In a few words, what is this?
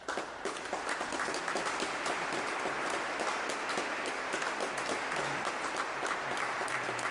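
audience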